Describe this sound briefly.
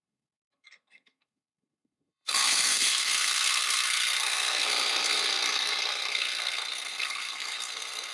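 A few faint clicks as the impact socket is seated on the nut.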